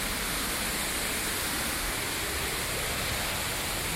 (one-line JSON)
{"title": "Shifen waterfall, Pingxi District - Waterfall", "date": "2012-11-13 14:27:00", "latitude": "25.05", "longitude": "121.79", "altitude": "185", "timezone": "Asia/Taipei"}